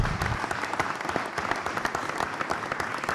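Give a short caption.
Audience applauding: dense, steady clapping that breaks out all at once.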